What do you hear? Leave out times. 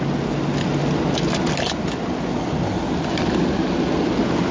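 Plastic cottage cheese tub and its snap-on lid being handled and pried open: scattered sharp clicks and crackles of plastic.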